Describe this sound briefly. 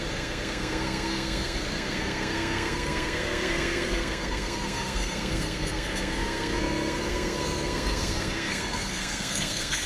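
Go-kart motor running under the driver's seat, its pitch rising and falling over and over as the kart speeds up and slows through the corners, with other karts running close by.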